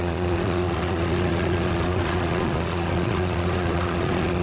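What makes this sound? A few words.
chainsaw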